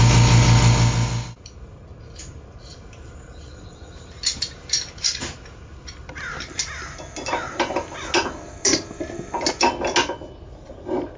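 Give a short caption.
Electric hydraulic pump of a Bonny Doon press running with a fast, even pulsing hum while the ram presses the copper bracelet.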